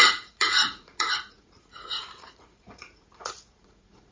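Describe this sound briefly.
Metal spoon scraping and clinking on a plate as leftover curry and rice are gathered up, with soft chewing in between.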